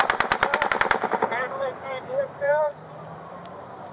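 A long burst of rapid gunfire from a distant elevated shooter, about ten shots a second, heard as fully automatic fire; it stops about a second in. A raised voice follows briefly.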